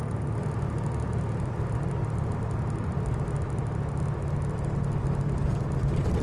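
Cabin sound of a 1935 Rolls-Royce 20/25 on the move: its straight-six engine and road noise give a steady low rumble, with the engine's hum growing a little stronger in the second half.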